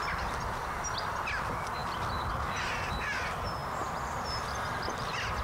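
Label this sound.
crow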